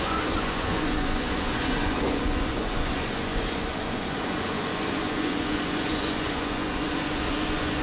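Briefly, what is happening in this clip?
Doosan DX225LC excavator's diesel engine running steadily under load, with its hydraulics working as it digs and swings.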